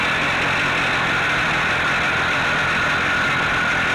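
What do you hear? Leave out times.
Small two-stroke engine of a motorized bicycle running loud and steady as the bike sets off from a stop.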